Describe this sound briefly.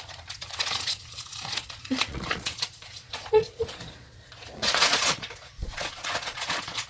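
Wrapping paper crinkling and tearing in irregular bursts as a German Shepherd dog pulls and chews at a wrapped present.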